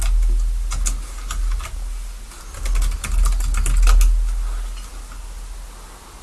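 Typing on a computer keyboard: a quick run of keystroke clicks that stops about four seconds in.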